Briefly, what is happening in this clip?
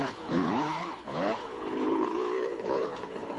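Yamaha YZ250 two-stroke dirt bike engine revving hard up and down as the bike climbs a hill, its pitch rising and falling over and over.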